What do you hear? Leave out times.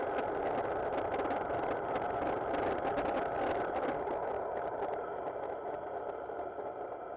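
Motorcycle riding along.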